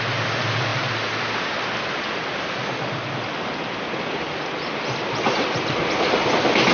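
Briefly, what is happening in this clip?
Izu Kyuko Line train running past.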